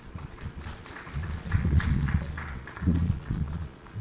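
Footsteps on a stage floor walking to a lectern: an irregular run of dull thumps with light taps, heaviest in the middle and again about three seconds in.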